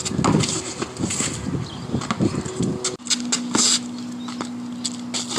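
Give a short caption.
A basketball being dribbled on asphalt: a long run of sharp, irregularly spaced bounces.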